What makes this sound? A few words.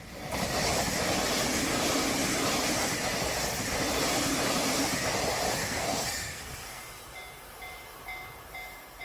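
railroad crossing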